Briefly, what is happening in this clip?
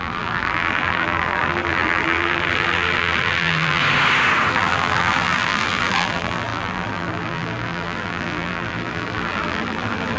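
Cars driven at speed passing on a race track, engines running hard.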